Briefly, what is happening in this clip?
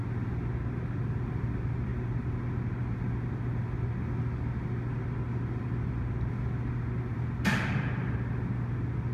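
Freight train of autorack cars rolling past at a distance: a steady rumble of wheels on rail.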